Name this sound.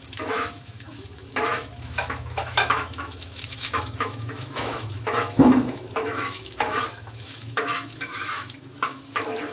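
spatula scraping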